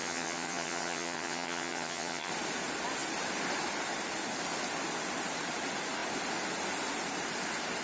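Steady rush of a river in flash flood, a fast, churning torrent of muddy floodwater after rain in the mountains upstream.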